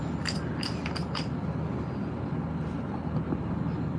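About five light, sharp clicks in quick succession in the first second and a half, as a makeup sponge and small nail tools are handled while nail polish is brushed onto the sponge; then only faint room tone.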